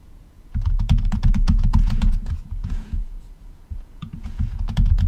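Typing on a computer keyboard: a fast run of keystrokes starting about a second in, a sparser patch midway, then another quick run near the end.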